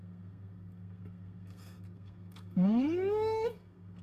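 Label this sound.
appliance beep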